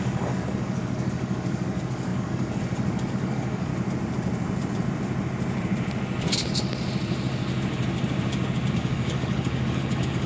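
Volvo semi truck's diesel engine droning steadily inside the cab at highway speed, with road and wind noise. A brief high-pitched squeak sounds about six and a half seconds in.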